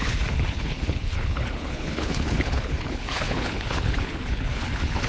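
Wind rumbling on the microphone of a mountain bike riding downhill at speed, with tyre and trail noise underneath.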